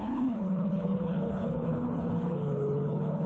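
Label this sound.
drone motors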